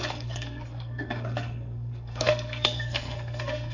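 Drinking from an insulated tumbler, then light clicks, taps and rustling as the cup is handled, over a steady low hum.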